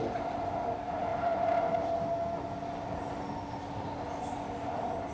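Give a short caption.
Interior running noise of a Singapore MRT electric train.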